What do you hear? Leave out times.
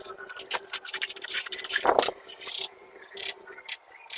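Mason's trowel scraping and tapping against a metal bucket of mortar: a run of short scrapes and taps.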